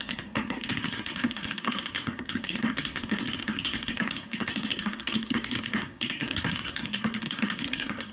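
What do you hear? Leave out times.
Continuous typing on a custom Quantrik QXP mechanical keyboard fitted with lubed vintage Cherry MX Black linear switches, a polypropylene plate and GMK keycaps. The keystrokes run densely, with a few short pauses.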